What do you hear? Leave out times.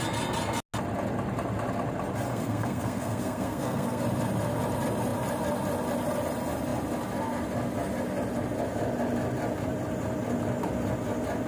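Non-woven fabric roll cutting machine running: electric motors turning the fabric roll and driving the cutting blade, a loud steady machine hum.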